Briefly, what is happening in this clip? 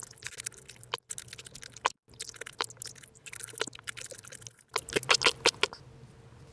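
Close-miked eating sounds of fresh fruit, such as grapes and pineapple, played back at high speed: rapid wet chewing, crunching and mouth clicks.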